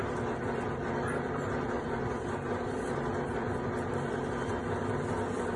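A steady mechanical hum, like a fan or air-handling unit, with no change in level or pitch.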